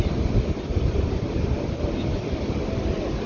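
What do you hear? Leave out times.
Ocean surf washing steadily onto the beach.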